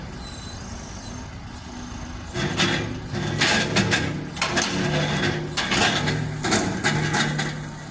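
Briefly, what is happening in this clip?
Caterpillar 415F2 loader's diesel engine running steadily.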